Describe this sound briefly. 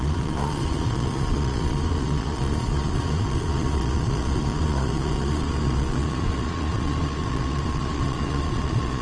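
Payne gas furnace running with its burners lit: a steady low rush of the flames and the draft inducer motor, with a thin steady whine above it.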